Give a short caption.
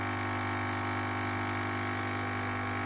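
Faema Family espresso machine's pump buzzing steadily while it pulls a shot of espresso.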